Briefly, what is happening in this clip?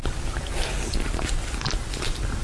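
Close-up mouth sounds of biting into and chewing cream puffs, with the crumbly-topped choux shell giving irregular sharp clicks and crackles among the wetter chewing.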